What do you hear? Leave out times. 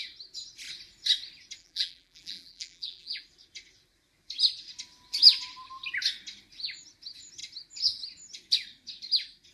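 A dense chorus of small birds chirping rapidly and high.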